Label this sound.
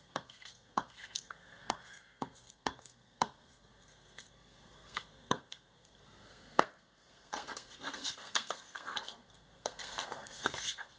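glue stick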